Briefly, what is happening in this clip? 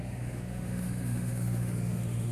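Vehicles passing one after another on a highway, each swelling and fading over a steady traffic rumble, about six passes.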